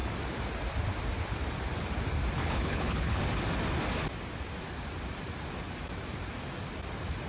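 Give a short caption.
Skógafoss waterfall thundering as a steady roar of falling water.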